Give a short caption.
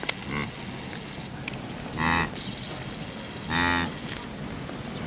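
Blue wildebeest calling.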